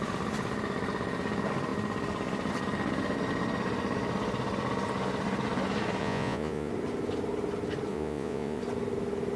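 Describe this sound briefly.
Boat engines running steadily with a fast, even beat.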